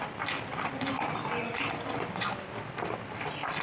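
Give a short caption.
Close-miked chewing of egg and rice.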